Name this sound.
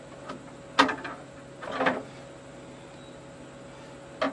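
packing food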